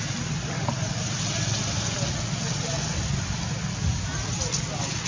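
Steady low rumble with faint background voices.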